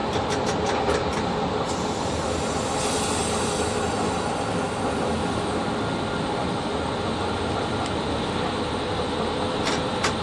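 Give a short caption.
Running noise inside the cab of a VL80 electric freight locomotive under way: a steady rumble with a constant whine, and scattered sharp clicks.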